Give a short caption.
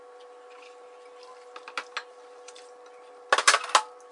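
Dishes being washed by hand in a plastic washing-up bowl of soapy water: soft rubbing and a few small clinks.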